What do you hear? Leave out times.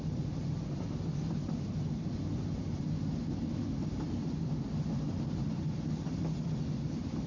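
Narrow-gauge passenger train running on 3 ft gauge track, heard from aboard an open-sided carriage: a steady rumble of the wheels on the rails.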